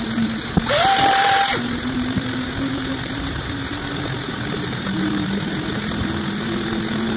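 3D printer stepper motors whirring as the print head moves back and forth, their tones stepping up in pitch as the print speed is raised during a flow test. About half a second in, a click is followed by a loud rushing burst with a rising whine that stops after just under a second.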